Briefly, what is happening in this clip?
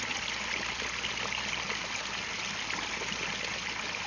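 A small stream running steadily over rock, water trickling and splashing down a narrow rocky channel.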